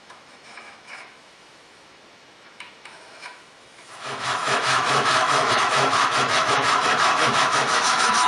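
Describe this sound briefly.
Japanese ryoba handsaw cutting a cross-lap notch into a wooden tenon.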